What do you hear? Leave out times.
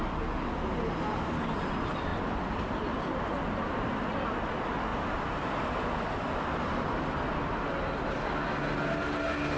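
Busy city street ambience: a steady traffic hum of passing cars, with passers-by talking.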